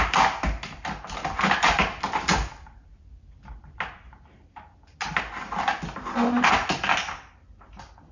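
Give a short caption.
Plastic dog puzzle toy clattering and knocking against a hardwood floor as a husky puppy paws and noses at it, in bursts of rapid clicks separated by short pauses.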